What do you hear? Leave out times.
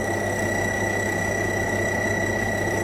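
Small metal lathe running with a four-jaw chuck spinning while a small carbide boring bar bores out stainless steel round stock.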